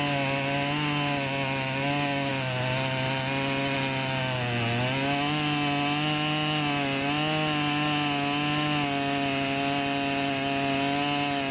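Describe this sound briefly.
Husqvarna 572 XP chainsaw running at full throttle through a round of dried red oak, its pitch wavering as the chain loads and unloads in the cut.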